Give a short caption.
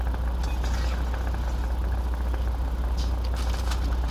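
Idling semi-truck engine, a steady low rumble heard inside the cab.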